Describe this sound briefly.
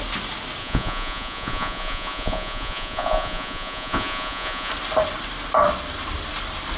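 Diced green bell peppers sizzling in hot oil in a nonstick frying pan as a wooden spoon stirs them around, with scattered knocks and scrapes of the spoon against the pan.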